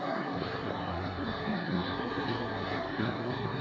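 Steady low hum with a faint even hiss of background noise, with no distinct strokes or knocks.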